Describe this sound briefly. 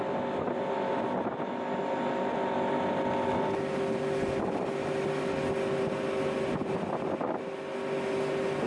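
Steady machinery hum of a large passenger ferry, heard on deck, with wind on the microphone.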